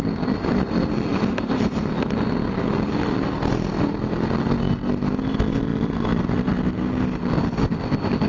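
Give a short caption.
Motorcycle engine running under way in traffic.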